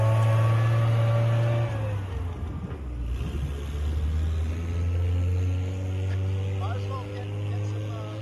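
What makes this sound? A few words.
armoured car engine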